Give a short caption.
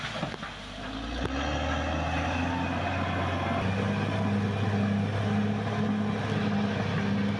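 Caterpillar D6R XL bulldozer's diesel engine running as the tracked machine drives forward pushing soil.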